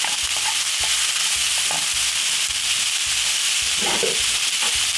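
Minced beef and onions sizzling in a non-stick frying pan as the meat starts to brown, with a wooden spoon stirring it and a few sharp taps of the spoon against the pan.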